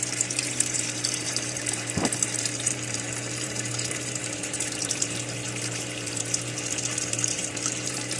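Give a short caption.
Aquarium sponge filter bubbling steadily, with the constant low hum of its electric air pump underneath.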